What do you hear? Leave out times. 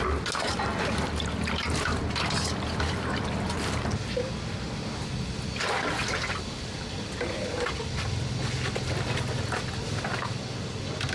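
Vegetables being washed by hand in a metal basin of water.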